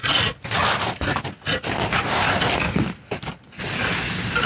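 Bricklayer's steel trowel scraping and spreading cement mortar on a brick wall: a run of short, uneven scrapes, with a longer, brighter scrape near the end.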